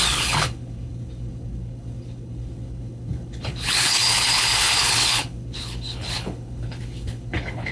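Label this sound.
cordless drill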